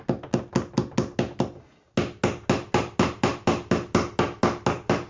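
Hammer tapping a cable staple into a wooden ceiling joist to fasten electrical cable: quick, even taps at about six or seven a second, in two runs with a short pause about one and a half seconds in.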